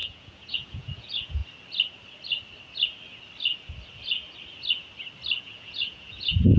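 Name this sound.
bird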